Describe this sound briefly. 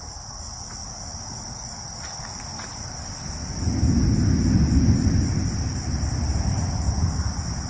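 A steady chorus of night insects chirping.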